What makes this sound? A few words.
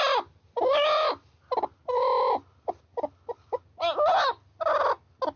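chicken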